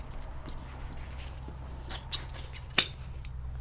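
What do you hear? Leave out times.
Scissors cutting excess upholstery cover material: a scattered series of short snips.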